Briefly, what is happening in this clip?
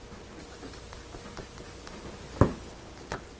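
Black crayon scratching and tapping on paper in short, irregular strokes as small curls are drawn, faint throughout.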